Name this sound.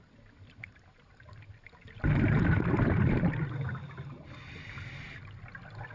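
scuba bubbles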